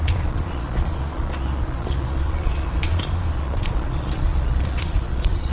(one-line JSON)
{"title": "all the mornings of the ... - may 11 2013 sat", "date": "2013-05-11 06:55:00", "latitude": "46.56", "longitude": "15.65", "altitude": "285", "timezone": "Europe/Ljubljana"}